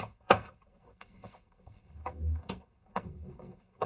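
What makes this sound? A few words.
screwdriver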